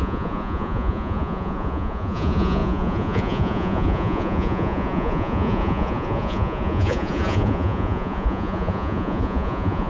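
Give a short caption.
Steady low rumble of road traffic, with a few brief sharp clicks.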